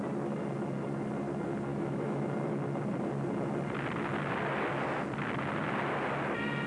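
Propeller-driven bombers' engines droning in a steady low hum, with a rushing noise that swells in about halfway through and again near the end.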